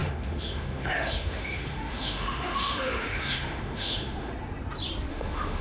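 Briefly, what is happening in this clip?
Small birds chirping.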